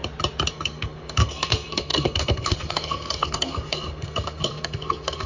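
A fork whisking raw eggs in a measuring cup, its tines clicking against the cup quickly and irregularly, several times a second.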